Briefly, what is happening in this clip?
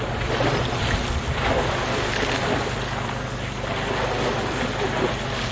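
Water splashing repeatedly as a freestyle playboat kayak cartwheels on flat water.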